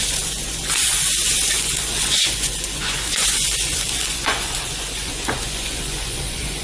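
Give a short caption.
Pancakes sizzling in a hot nonstick skillet as they are flipped with a silicone spatula.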